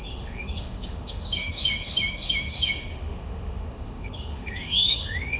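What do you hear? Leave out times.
Birds singing.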